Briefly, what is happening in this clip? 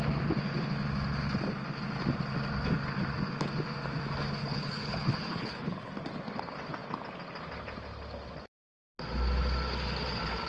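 Caterpillar C7 inline-six diesel of a 2005 Chevrolet C6500 box truck running.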